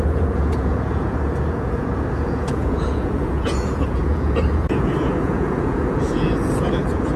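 Airliner cabin noise in flight: the jet engines and rushing airflow make a steady, loud drone with a deep hum that eases a little about four and a half seconds in.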